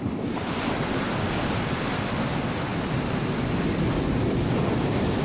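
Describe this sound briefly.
Ocean surf on a beach: a low rumble of the sea.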